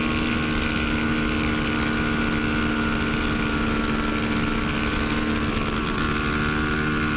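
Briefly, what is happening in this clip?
Honda CB300F Twister's single-cylinder engine held at high revs in sixth gear at about 160 km/h, a steady drone with wind rush over the microphone.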